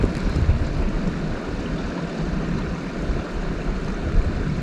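Wind buffeting the microphone, an uneven low rumble over a steady rushing hiss.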